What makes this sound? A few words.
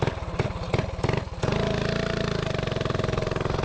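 mini bike engine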